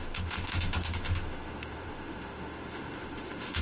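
Computer keyboard typing: a quick run of keystrokes, a pause of about two seconds, then more keys near the end as a search is typed in.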